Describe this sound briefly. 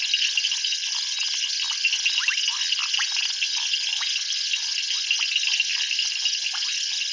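Night chorus of calling insects and frogs: a steady shrill trilling with dense, quick clicking and plinking calls throughout.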